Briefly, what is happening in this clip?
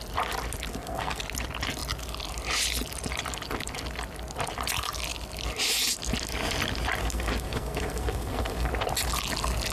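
A person slurping mouthfuls of wide, sauce-coated Carbo Buldak stir-fried noodles and chewing them wetly, with many short, sharp slurps and smacks.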